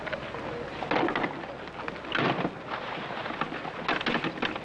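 Guns being put into a strongbox and locked in: metal clanks and clicks. A quick cluster comes about a second in, a single knock about halfway, and several more clicks near the end.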